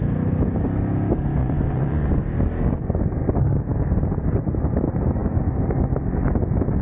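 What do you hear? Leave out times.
Ducati Monster 937's L-twin engine running as the bike is ridden, its pitch shifting with the throttle, with wind buffeting the microphone.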